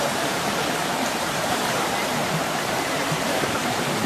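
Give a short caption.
A shallow creek flowing steadily, a constant rushing noise of running water.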